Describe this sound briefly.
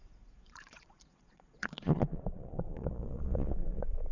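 Water sloshing and gurgling around a camera held underwater, heard muffled and rumbling, with irregular knocks as the camera and hands move in the water.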